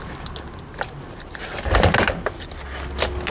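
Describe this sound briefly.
Small metal parts of a reciprocating saw's blade clamp clicking and clacking as they are worked loose with a pick and handled. Light scattered ticks.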